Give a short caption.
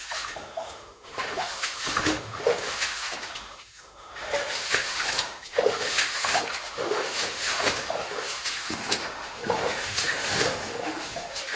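Continuous irregular scuffing and rustling of people moving through a narrow, rough stone tunnel, with uneven short scrapes.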